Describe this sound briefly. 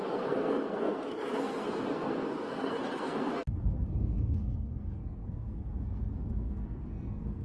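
Riding in a moving car: a loud, even rush of road and traffic noise as a truck goes by alongside.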